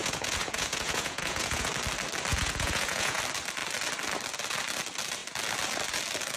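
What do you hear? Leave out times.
Lonestar Fireworks 250 g crackling fountain burning, giving a dense, continuous crackle of many small pops from its crackling stars.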